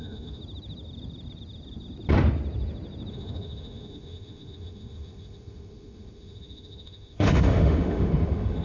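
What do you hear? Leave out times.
Fireworks bursting: about seven sharp bangs at irregular intervals, each trailing off in a rolling echo. Insects keep up a steady high chirring underneath.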